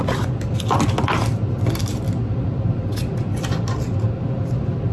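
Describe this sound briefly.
Paper and plastic fast-food packaging, such as sauce packets and food cartons, handled on a table: scattered rustles and taps.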